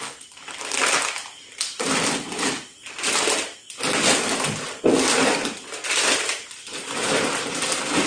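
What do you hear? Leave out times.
Sealed plastic bags of cooked jackfruit crinkling as they are handled and stacked into a freezer compartment. The rustling comes in irregular bursts with short pauses between them.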